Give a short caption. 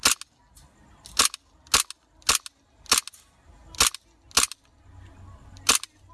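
Stark Arms Glock G19-style gas blowback airsoft pistol firing single shots.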